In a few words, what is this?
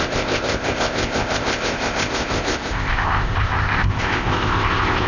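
helicopter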